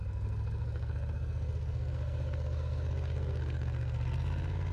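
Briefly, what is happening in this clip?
Off-road 4x4's engine working under load.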